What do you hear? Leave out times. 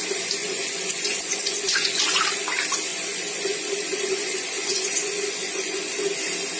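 Tap water running into a sink.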